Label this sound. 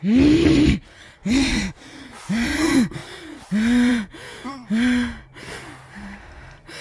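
gasping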